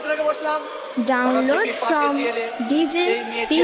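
Dance-remix breakdown: chopped, effected vocal samples with the bass filtered out, a few sharp hits, and a slowly rising riser tone building from about two and a half seconds in.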